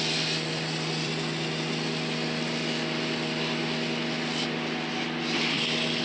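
An engine running steadily at one pitch, with the hiss of water spraying from a fire hose.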